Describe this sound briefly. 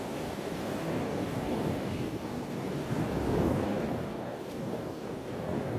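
Ocean surf: waves washing in.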